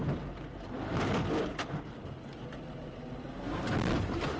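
Off-road vehicle's engine running at low speed, heard from inside the cab, with jolts and rattles as it crawls over rough rock; the bumping grows louder about a second in and again near the end.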